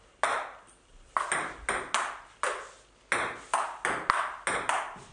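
Table tennis rally: the ball clicking off the rubber paddles and bouncing on a Stiga table top, about two sharp hits a second at an uneven pace.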